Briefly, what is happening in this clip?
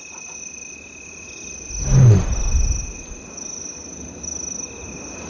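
Lionesses' soft contact calls, telling their cubs it is safe to come out.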